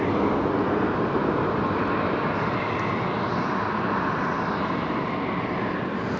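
A steady engine drone that slowly fades.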